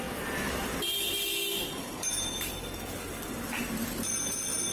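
Street traffic over a low engine rumble. A vehicle horn honks about a second in, and high ringing tones sound twice later.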